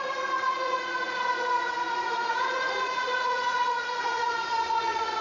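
Siren wailing in a slow cycle: one steady tone with overtones slides slowly down in pitch, then jumps back up about two and a half seconds in and slides down again.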